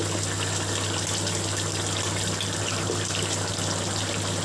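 Prawn curry in coconut milk boiling in a pan: a steady bubbling hiss with small scattered pops, over a steady low hum.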